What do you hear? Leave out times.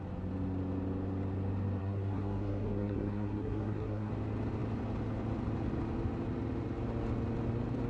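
Honda CR-V's four-cylinder engine heard from inside the cabin, holding one gear with a steady drone.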